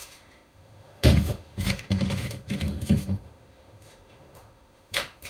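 Raw cabbage leaves crunching and rustling as a hand presses them down into a full steel pot, a couple of seconds of dense crackling, followed by two short clicks near the end.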